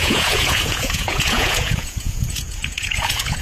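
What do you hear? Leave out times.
A large hooked carp thrashing and splashing at the water's surface in the shallows.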